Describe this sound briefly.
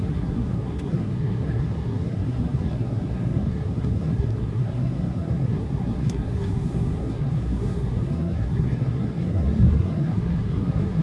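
Steady in-cabin noise of an Embraer 190 airliner in flight, heard beside the wing: a deep rumble of airflow and the underwing General Electric CF34 turbofans.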